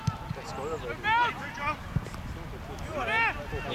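Footballers shouting to each other across the pitch: two raised calls, about a second in and again past three seconds, with a few dull thumps in between.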